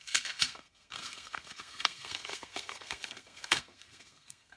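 Gift-wrapping paper rustling and crinkling as a wrapped package is handled and opened, with scattered small clicks and a single sharp tap about three and a half seconds in as a plastic blister pack is set down on a cutting mat.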